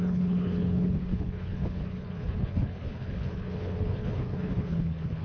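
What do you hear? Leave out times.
Pump boat (bangka) engine running steadily under way.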